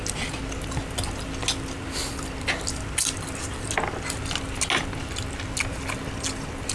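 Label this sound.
chewing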